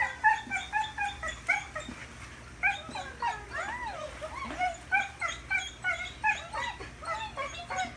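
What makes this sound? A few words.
dog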